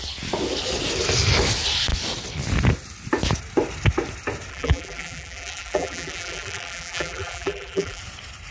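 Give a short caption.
Wooden spoon stirring pieces of liver in a spiced sauce in a metal saucepan, knocking and scraping irregularly against the pot while the sauce sizzles.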